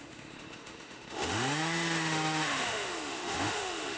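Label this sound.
chainsaw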